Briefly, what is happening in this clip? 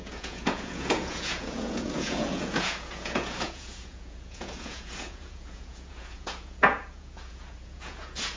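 Cardboard box being opened by hand: the packing tape along the top seam is cut and pulled, and the flaps are pried open, a run of scrapes, rips and sharp knocks of cardboard. A steady low hum sits underneath.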